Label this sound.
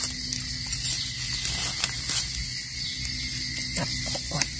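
leaf litter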